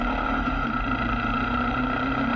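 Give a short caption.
ATV engine running under way, its pitch rising and falling with the throttle.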